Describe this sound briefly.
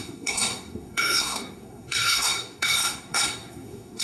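Metal spoon scraping soft drumstick pulp off a plate into a pot.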